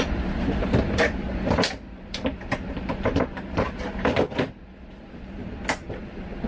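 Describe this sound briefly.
Clicks and clatter of aircraft galley units being handled: latches snapping and metal cart and compartment doors opening and shutting.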